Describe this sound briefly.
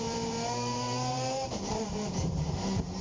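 Mazda RX-7 Group C race car's rotary engine at hard throttle, climbing in pitch and dropping back at several gear changes.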